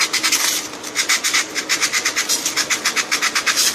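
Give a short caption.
Short scratching strokes of a marker pen on polystyrene foam.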